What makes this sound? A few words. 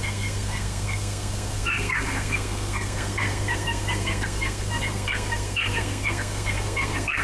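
bird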